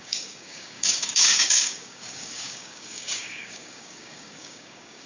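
Hair rollers being unwound and pulled out of hair: a click, then a loud crackly rustle about a second in, followed by softer rustling and small clicks as more rollers come loose.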